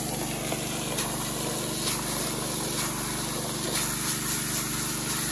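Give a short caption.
Small Robin petrol engine driving a water pump, running steadily at constant speed, with the hiss of the pump's water jet striking mud.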